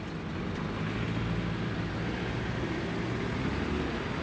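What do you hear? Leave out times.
Trams and road traffic moving through a city intersection, with a steady traffic din that swells as a tram passes.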